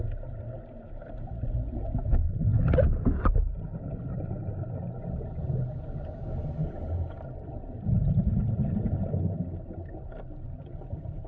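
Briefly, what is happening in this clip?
Muffled underwater sound heard through a camera housing.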